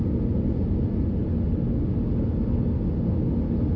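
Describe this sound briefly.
Cabin noise of an Airbus A321-211 on final approach, heard from a window seat beside the wing: a steady, even rumble of airflow and its CFM56 engines with a faint low hum.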